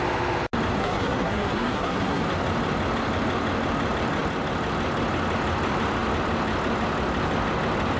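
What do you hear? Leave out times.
KiHa 183 series diesel railcars idling at a platform.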